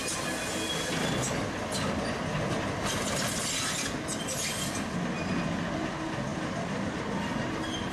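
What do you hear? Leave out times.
British Railways class 05 Hunslet diesel shunter running as it draws a brake van and wagons slowly past and away, steel wheels clicking over rail joints and pointwork with some squeal from the wheels.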